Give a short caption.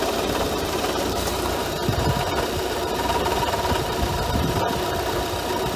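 Renault Kangoo's 1.5 dCi diesel engine idling with very scary sounds from the front of the engine bay.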